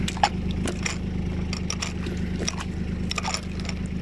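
A hand splashing and scooping water in a plastic cattle drinking bowl, a run of irregular splashes and drips, over a steady low engine hum.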